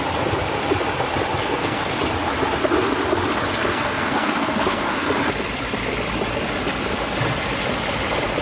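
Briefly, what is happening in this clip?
Steady rush of water flowing through a miniature concrete dam model, through its turbine well and out of its outlet openings.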